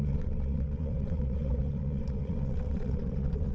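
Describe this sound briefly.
Steady wind and tyre rumble on a cyclocross bike's onboard camera, with frequent clicks and knocks as the bike rattles over rough off-road ground.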